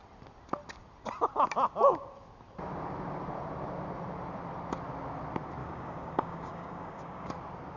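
Tennis play on an outdoor hard court: scattered sharp knocks of ball hits and bounces, a brief shout about a second in, then a steady rushing noise that sets in suddenly and stays.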